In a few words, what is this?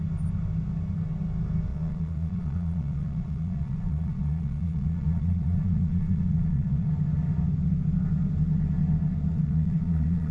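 aircraft engine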